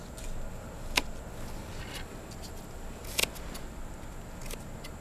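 Florist's scissors snipping ranunculus stems: two sharp snips about two seconds apart, with a few fainter clicks between them.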